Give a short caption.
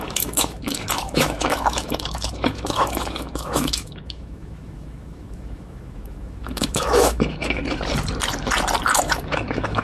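Biting and chewing pepperoni cheese pizza close to the microphone.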